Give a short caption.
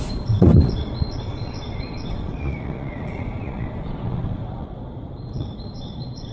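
Small birds chirping in short repeated bursts over handling noise at a table.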